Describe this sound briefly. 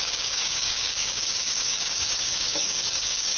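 Masala-coated fish pieces sizzling in oil on a tawa, a steady hiss of frying.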